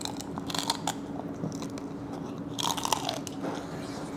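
Cooked crab shell crunching and cracking as it is broken apart and eaten, in two short clusters of crackles, about a second in and again about three seconds in.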